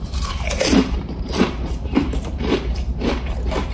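A person biting into and chewing a mouthful of kettle-cooked potato chips topped with a pickled pig lip: a steady run of crisp crunches, about three a second.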